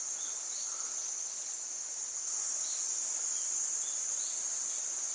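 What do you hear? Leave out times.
Steady, high-pitched chorus of insects droning without a break, with short faint chirps scattered through it.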